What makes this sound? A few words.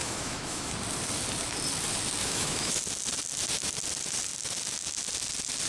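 campfire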